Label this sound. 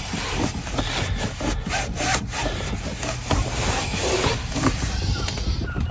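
cloth wiping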